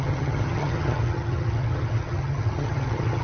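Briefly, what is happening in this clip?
Carrier 30GT air-cooled chiller running.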